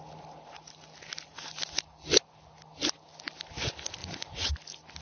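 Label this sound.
slime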